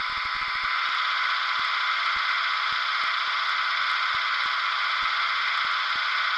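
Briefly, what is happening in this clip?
Recorded HST Class 43 power car diesel engine sound, played by an OO-gauge model's ESU LokSound 4.0 sound decoder through a small speaker, running steadily at idle with a high whine over it.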